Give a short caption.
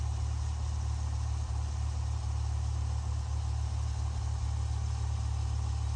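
Dodge Viper V10 engine idling steadily, warming up after a cold start.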